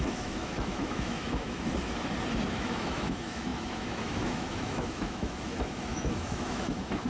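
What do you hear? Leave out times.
Heritage railway passenger carriages rolling past close by: a steady, loud run of wheels on rail.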